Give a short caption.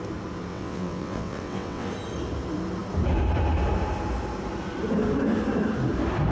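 Go-kart running.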